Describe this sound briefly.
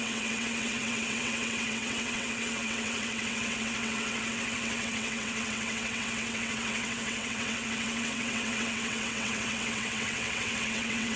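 Sawmill band saw running and cutting through timber as logs are fed across its table.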